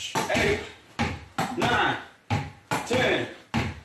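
Vo Ball boxing reflex ball bouncing and being struck with alternating hooks: sharp smacks in close pairs, about one pair every 1.3 seconds.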